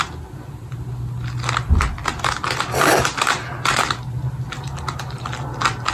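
GAN 13 M Maglev magnetic speed cube turned quickly by hand, its layers clicking in irregular runs of turns, busiest about two and a half to three and a half seconds in.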